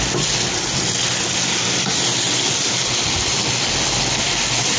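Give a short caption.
Fried chicken pieces in thick soy-chili sauce sizzling in a nonstick frying pan: a steady hiss with a few faint clicks scattered through it.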